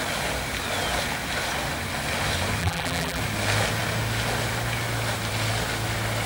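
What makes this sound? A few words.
model boat motor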